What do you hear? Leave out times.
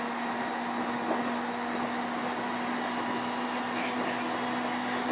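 Interior running noise of a JR East E531-series electric train at speed, heard in motor car MoHa E530: a steady rumble of wheels on rail under a constant motor hum that creeps slightly higher in pitch.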